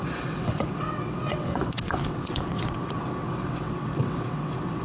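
A few light clicks and knocks, scattered irregularly and unevenly spaced, over a faint steady tone.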